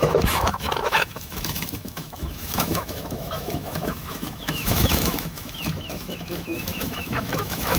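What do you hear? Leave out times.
Chickens clucking and calling as hens and roosters come out of the coop door.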